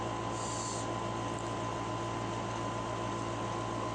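Steady background hum and hiss with a constant high-pitched tone, and a brief higher hiss about half a second in.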